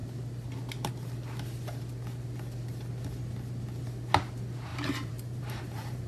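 Hands handling stickers on planner pages: light taps and paper rustles, with one sharper click about four seconds in, over a steady low hum.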